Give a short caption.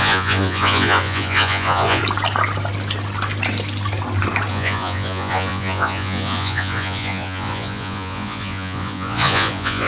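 Water splashing and trickling in a tilapia tank as the fish thrash at the surface and a pipe pours water in, over a steady low hum.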